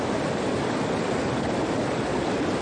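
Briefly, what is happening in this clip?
Running water flowing steadily, an even sound without breaks or changes.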